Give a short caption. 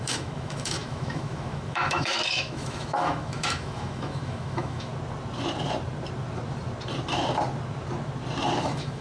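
Irregular clicks, knocks and light clinks of a handsaw, pencil and wooden block being picked up, shifted and set down on a wooden workbench, with a few short scraping rubs.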